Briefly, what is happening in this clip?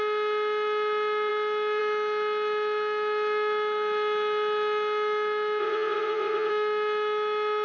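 E57 electro-mechanical siren sounding the fire alarm signal, its rotor turning backwards, the wrong way round.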